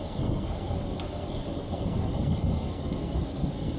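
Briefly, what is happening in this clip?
Heavy rain falling steadily.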